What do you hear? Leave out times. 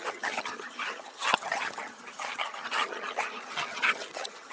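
Two boxer dogs play-wrestling, making quick, irregular vocal noises and heavy breathing.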